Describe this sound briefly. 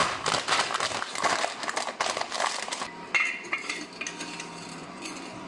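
Dry lentils poured from a paper bag into a stainless steel pot.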